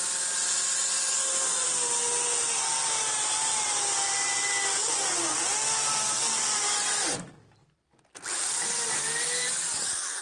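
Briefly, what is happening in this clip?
Makita DUC353 36V cordless chainsaw's electric motor running with a steady whine.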